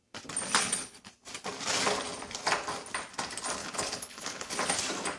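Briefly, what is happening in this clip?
Small metal hardware being handled, clinking and rattling: a grand piano's lid hinges and hinge pin, with brief gaps.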